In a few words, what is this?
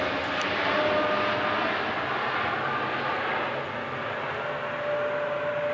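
jet airliner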